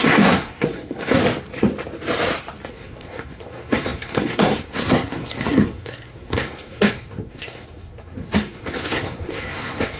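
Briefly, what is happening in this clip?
Packaging being torn open and crumpled by hand: irregular crackling and ripping, with louder rips now and then.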